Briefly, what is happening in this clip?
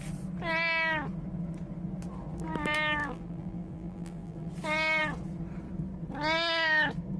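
Domestic cat meowing repeatedly, about nine separate meows each rising and falling in pitch.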